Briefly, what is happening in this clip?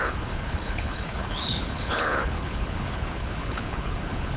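Blue bird-of-paradise calling.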